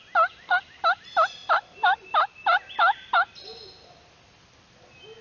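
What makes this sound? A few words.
turkey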